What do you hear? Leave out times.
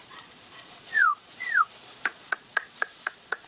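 A person whistling two short falling notes.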